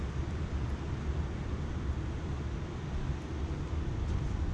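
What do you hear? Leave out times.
Wind buffeting the microphone: a steady, low, unbroken rumble with no distinct events.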